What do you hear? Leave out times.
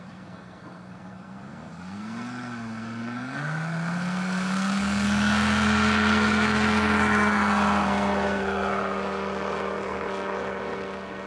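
Sea Fury scale model's Moki 250cc five-cylinder radial engine, geared down to a large five-blade propeller, opening up from idle for the takeoff run.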